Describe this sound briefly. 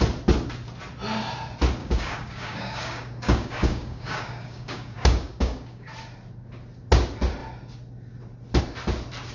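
Gloved punches thudding into a hanging heavy bag in irregular flurries, with short pauses between combinations, over a steady low hum.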